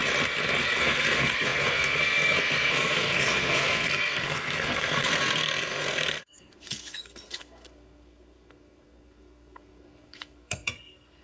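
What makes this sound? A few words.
hand mixer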